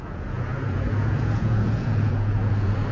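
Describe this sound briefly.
Downtown street traffic.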